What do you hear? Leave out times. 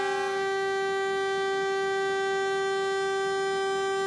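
Train horn sounding one long, steady blast.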